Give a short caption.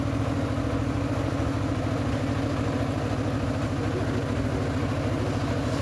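Homemade engine-driven circular sawmill running steadily under load while its large blade saws sengon logs into beams.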